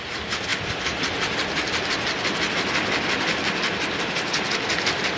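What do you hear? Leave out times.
A shaker of dried chopped onion shaken rapidly over the meat.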